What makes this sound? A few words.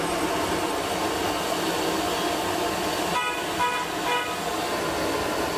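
gas burner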